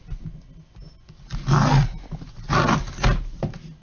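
The black paper sleeve of a sealed trading-card pack being torn open in two rough tearing pulls, the first a little under two seconds in and the second about a second later.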